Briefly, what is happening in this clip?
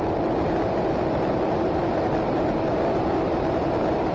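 The motor and propellers of the aircraft carrying the camera, running steadily throughout: a loud, constant hum at one unchanging pitch over a rush of air.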